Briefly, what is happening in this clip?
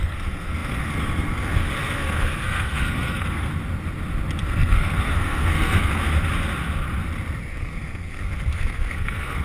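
Wind buffeting the microphone of a camera on a descending Santa Cruz V10 downhill mountain bike, over the steady rumble and rattle of its tyres on a dirt and gravel trail. A couple of sharp knocks stand out as the bike hits bumps.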